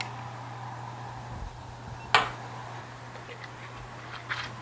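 A steady low hum with a few light clicks, and one sharper knock about two seconds in, as a ceramic-coated grill pan is moved on a gas stove's grate while butter melts in it.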